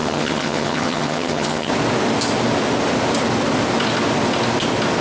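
Soft, small clicks, irregularly spaced about every half second to a second, over a steady low hiss.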